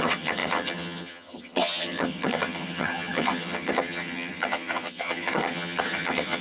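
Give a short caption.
Screwdriver and hammer chipping flaking paint and rusted body filler off a car door panel. A string of sharp, irregular cracks and clicks, some in quick clusters.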